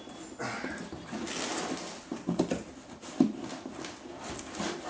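A rain-soaked cardboard box being opened by hand: its flaps pulled back and the cardboard rustling and scraping, with a few light knocks.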